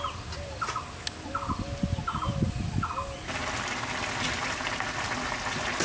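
Domestic fowl calling: a run of about six short repeated calls over a faint steady tone, stopping about three seconds in. Then comes the steady soft hiss of a pan of vegetables simmering on a wood-fired clay stove, with a couple of faint clicks.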